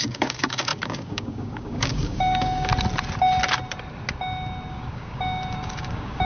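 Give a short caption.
Keys jangling and clicking as someone settles into the driver's seat of a 2014 Ford Focus.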